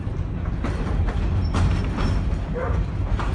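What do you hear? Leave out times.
Old railway passenger car rolling along, heard from inside.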